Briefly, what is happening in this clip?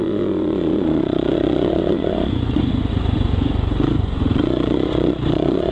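2018 Yamaha YZ450F's single-cylinder four-stroke engine being ridden hard.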